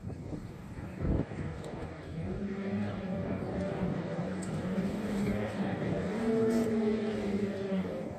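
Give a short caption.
Kyotei racing hydroplanes' two-stroke outboard motors running across the water in a group.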